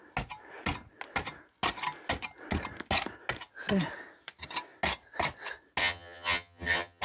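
Repeated sharp blows of a long-handled steel spade chopping hard old mortar off the brick infill of a half-timbered wall panel, in a quick, even run of nearly three strikes a second.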